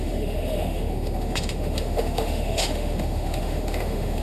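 A room fire burning behind a window of a house, with scattered sharp cracks and pops over a steady low rumble.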